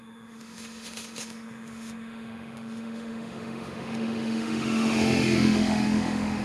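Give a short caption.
Motor vehicles passing on a road one after another, over a steady engine hum. Three passes each build up and fade away.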